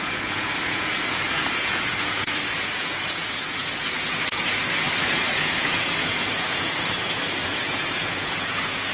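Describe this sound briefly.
Several Märklin H0 model trains running at once on metal M-track: a steady rushing, rattling hiss of wheels and motors.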